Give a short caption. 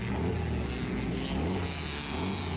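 Engine of a Volkswagen Beetle-bodied off-road race car revving over and over while the car sits stationary.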